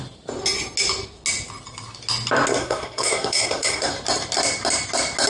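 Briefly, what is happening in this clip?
A spoon stirring salad dressing in a small dish, clinking against its sides. It starts with a few spaced-out strokes.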